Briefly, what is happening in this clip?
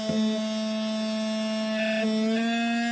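Steady electric motor whine from the rig spinning neodymium magnets for eddy-current heating.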